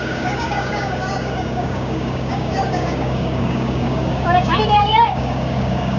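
Large metal lathe running steadily as it turns the end of a steel truck drive shaft tube, the tool cutting off long curls of swarf, with a steady motor hum and a thin high tone over it. A voice rises over the machine about four and a half seconds in.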